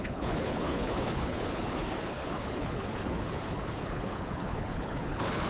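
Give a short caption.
Ocean surf washing over a rock ledge, a steady rushing with wind on the microphone.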